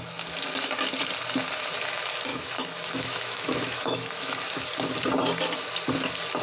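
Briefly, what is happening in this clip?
Chopped garlic, onion and dried red chillies sizzling in hot mustard oil in a kadhai, stirred with a perforated steel spatula that scrapes and clicks against the pan.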